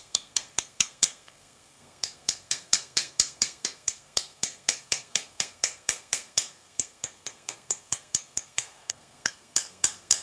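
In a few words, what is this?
hammer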